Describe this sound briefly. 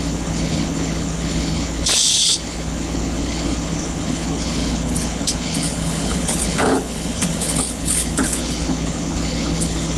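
A cicada buzzing loudly as a cat plays with it.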